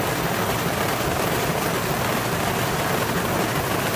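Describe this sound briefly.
Corrugated-carton vibrator-stacker running: a steady, rapid, continuous clatter as die-cut corrugated board sheets are shaken on the belts and rollers to knock out the waste scraps.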